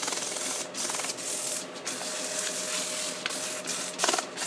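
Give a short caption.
Sanding a small wooden base as it spins on a wood lathe.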